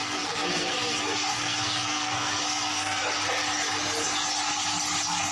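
Aquarium filter and aeration running: a steady rush of circulating water and bubbling, with a steady low hum underneath.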